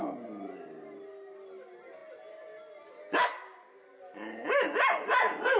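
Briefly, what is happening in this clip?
Wolf howls, several voices held and overlapping, with a dog barking over them in repeated bursts, often several quick barks in a row. The barks are the loudest sounds.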